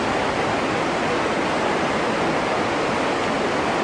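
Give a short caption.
Steady rushing of a flooded river's white-water rapids.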